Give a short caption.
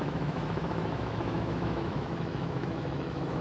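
Motor vehicles passing on a road, their engine noise sliding in pitch as they go by, over a steady low hum.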